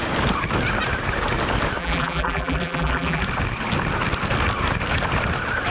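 Radio-controlled car driving, heard from a camera mounted on the car: a rushing noise with many quick knocks and rattles as the chassis jolts over pavement and rough ground, and a faint motor whine that rises and falls.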